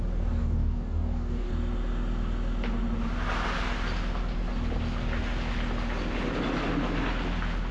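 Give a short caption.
Diesel engine of a loader running steadily, heard from the machine.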